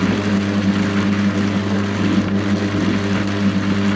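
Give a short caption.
Electric drum carder running with a steady motor hum and the whirr of its drums as it cards wool.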